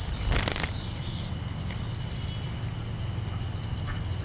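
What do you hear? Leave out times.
Steady high-pitched chorus of crickets and other night insects, with a low hum underneath.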